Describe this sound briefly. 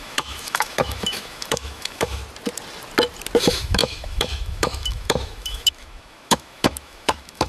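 Hatchet chopping a thin stick against a wooden plank.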